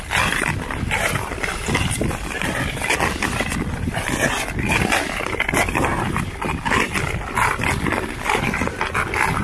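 Ice skate blades scraping and gliding on clear lake ice, with scrapes coming stride after stride about once a second over a constant low rumble.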